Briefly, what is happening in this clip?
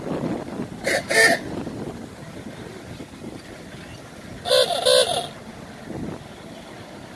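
Golf cart horns beeping.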